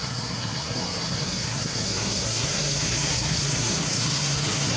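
Outdoor ambience dominated by a low, steady motor-vehicle hum that grows louder a few seconds in. Above it, a high insect trill pulses several times a second and fades out early.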